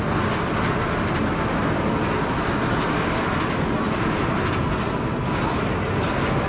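Roller coaster train running along its track: a steady loud rumble and rush of noise.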